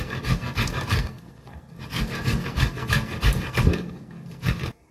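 Fresh coconut meat grated by hand on a stainless-steel box grater: quick repeated rasping strokes, with a brief lull about one and a half seconds in, cutting off suddenly just before the end.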